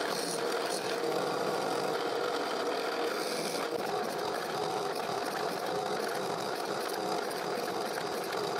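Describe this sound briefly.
Benchtop drill press running steadily as its 10 mm bit bores a row of holes through wooden strips.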